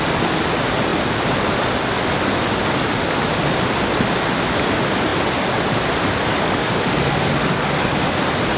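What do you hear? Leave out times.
Whitewater river rapids below Hogs Back Falls rushing steadily, a dense, even roar of churning water.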